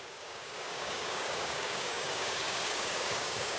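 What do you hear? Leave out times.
Surf washing on the shore and wind on the microphone.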